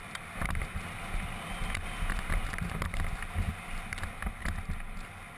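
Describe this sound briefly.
Mountain bike ridden fast down a rocky dirt trail: the bike rattling and knocking over stones and roots, tyres on loose dirt, under a heavy rumble of wind on the camera microphone.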